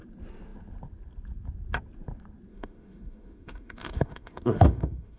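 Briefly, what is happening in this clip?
Small clicks, knocks and rustles of handling a live bluegill, hook and landing net in an aluminium boat.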